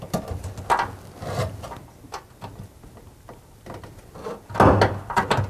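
Plastic push bushings being snapped by hand into drilled holes in sheet steel: a run of small clicks and knocks, with the loudest sharp snap about four and a half seconds in.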